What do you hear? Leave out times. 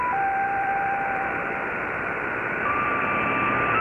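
Weak, noisy shortwave AM broadcast from Radio Havana Cuba on 15140 kHz through an Icom IC-R8600 receiver.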